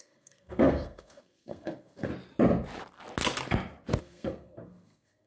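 Irregular thumps and rustles of objects and the recording device being handled at close range, a dozen or so short knocks with gaps between them.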